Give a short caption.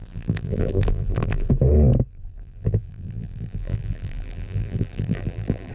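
Water heard through an underwater camera's housing: a low rumble with many scattered clicks and knocks and a few short gurgling patches.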